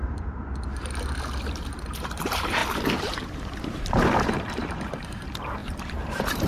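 Hooked perch splashing and thrashing at the water's surface beside an inflatable paddle board as it is reeled in, with one loud splash about halfway through and smaller splashes around it.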